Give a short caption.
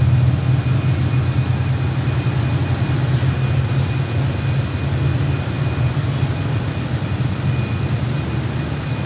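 Passenger train pulling slowly out of a station, heard from aboard: a steady low engine hum over even running noise.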